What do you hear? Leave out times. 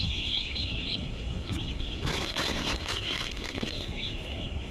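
A large flock of young broiler chicks peeping constantly, a dense chorus of high chirps.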